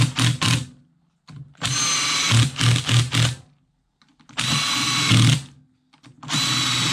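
Cordless power driver running crankcase bolts into a Yamaha YFZ450R's engine cases in four short bursts of about a second each: a steady motor whine over a rapid low pulsing, with pauses between bolts.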